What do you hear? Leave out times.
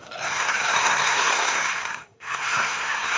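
Electric motor and plastic gears of a wired remote-control toy excavator, running with a dense grinding, ratcheting whir.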